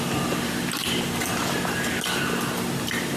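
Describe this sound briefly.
Eating sounds: chewing, and a handful of sharp, scattered clicks and cracks as crab legs and shrimp shells are picked apart by hand, over a faint steady hum.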